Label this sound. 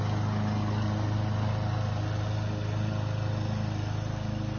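lawn mower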